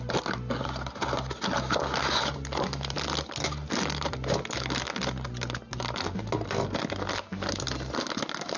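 Plastic packet crinkling and rustling as it is handled and torn open, after a small cardboard box is opened. The packet holds gummy sweets and a toy. A dense run of quick crackles and rustles.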